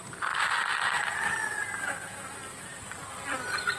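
A flying insect buzzing close past the microphone. It starts about half a second in, its pitch falls slightly, and it fades away over the next two seconds.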